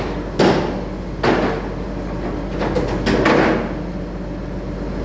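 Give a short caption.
A steady machine hum runs under scattered knocks and clatters on a steel kitchen counter.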